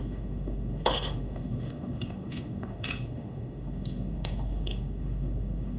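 Metal spoon and fork clinking and scraping on a ceramic plate of fried rice, with chewing. A sharp clink comes right at the start and another about a second later, followed by several lighter clicks.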